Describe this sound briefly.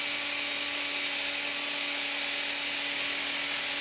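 Cordless drill with a step drill bit boring into a bamboo pole.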